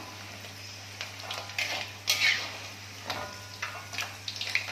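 Metal skimmer and spatula clinking and scraping against a wok as fried potato cubes are scooped out of the oil, a string of short knocks with the loudest about two seconds in.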